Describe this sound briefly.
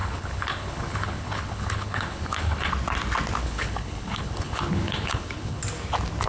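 European ground squirrel gnawing and biting at a hollow plastic ball: faint, irregular clicks and scrapes of teeth on plastic.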